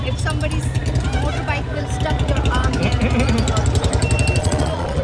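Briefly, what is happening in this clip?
Ride in an open auto-rickshaw through busy street traffic: a steady low rumble of the moving vehicle and passing motorbikes, with repeated short high beeps and voices from the street.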